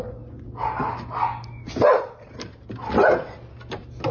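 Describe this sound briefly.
A dog, a boxer, barking a few times.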